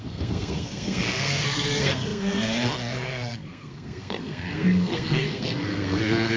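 Motocross motorcycle engines revving, their pitch rising and falling again and again, with a brief lull about three and a half seconds in.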